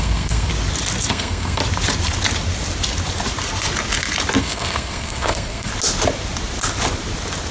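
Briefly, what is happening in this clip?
Hands squishing, stretching and pressing homemade blue glitter slime, giving a run of faint, irregular sticky clicks and small pops. The slime is slightly sticky, made with less activator than the recipe calls for.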